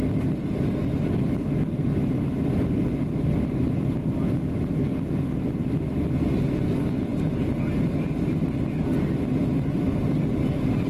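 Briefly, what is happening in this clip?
Steady engine and airflow noise inside the cabin of a Boeing 737-700 during the climb after takeoff, its CFM56-7B turbofans at climb thrust; a low, even rumble with no change in level.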